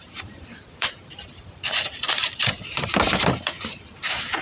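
A paper page of a book being turned by hand: a few light ticks, then a rustle of paper about one and a half seconds in lasting around two seconds, with a softer rustle near the end.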